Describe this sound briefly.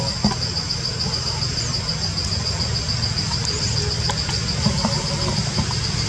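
Steady high-pitched insect chorus, a fast even trill that holds unchanged throughout, with a few faint short chirps over it.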